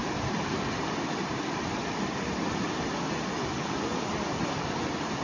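Canal water rushing fast through a breach in its earthen bank: a loud, steady rushing noise.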